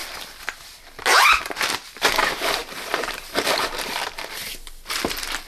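Plastic powder-drink packets and a mesh zip pouch crinkling and rustling as they are handled, with a louder, brief sweeping rustle about one and a half seconds in and a sharp click near the end.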